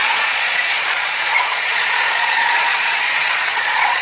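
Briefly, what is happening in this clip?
Haynes clear-plastic model four-cylinder engine kit running on its small electric motor, a steady whirring hiss with a faint steady whine.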